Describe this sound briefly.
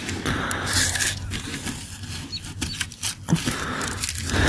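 Rustling, crinkling and scraping of a hand groping down the gap beside a fabric car seat.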